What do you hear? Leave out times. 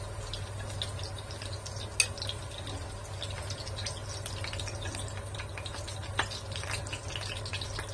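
Fine, dense crackling of freshly fried pork pieces being laid in a glass dish, over a steady low hum.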